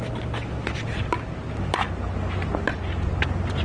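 Pickleball rally: paddles striking the hollow plastic ball with sharp pops. The three loudest come about a second in, near the middle and about three seconds in, with fainter hits and bounces between.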